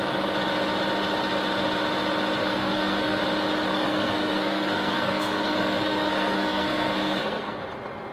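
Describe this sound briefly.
TOS WH 80 horizontal boring and milling machine running, its spindle drive and gearbox giving a steady hum with a whine of several fixed tones.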